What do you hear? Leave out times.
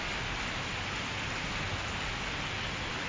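Steady rain falling, an even hiss that holds at the same level throughout.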